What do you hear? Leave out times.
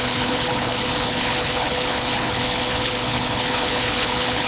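Smelts sizzling steadily in hot oil in a cast iron skillet, over a steady low hum.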